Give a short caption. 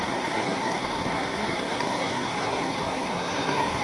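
Handheld butane gas torch: a few sharp igniter clicks and a rising gas hiss.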